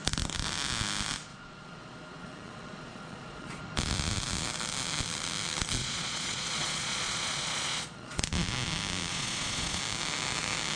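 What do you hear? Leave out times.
MIG welder laying short stitch welds on steel sheet-metal roof seams.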